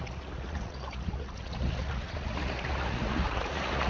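Wind buffeting the microphone over the wash of sea surf on the shore, with the surf growing louder near the end.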